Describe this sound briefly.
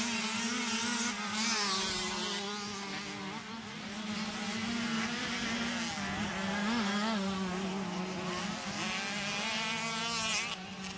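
Several 50cc two-stroke motocross motorcycles revving hard, their high buzzing pitch climbing and dropping repeatedly as they accelerate and back off, over a steady low hum.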